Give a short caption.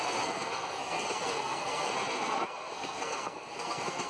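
Passenger train's coaches rushing past at speed.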